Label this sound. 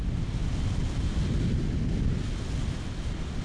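wind noise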